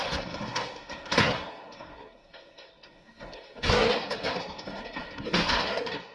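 Aluminium extension ladder being moved, clanking and rattling about five times, with a metallic ring hanging on between the knocks.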